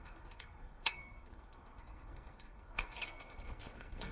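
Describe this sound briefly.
Scattered light metallic clicks and clinks as aluminum twist ties are worked onto steel deer-fence wire at a post.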